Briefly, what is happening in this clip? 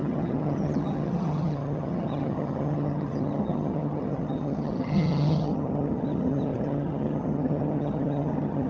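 Orange-and-white cat snoring in deep sleep.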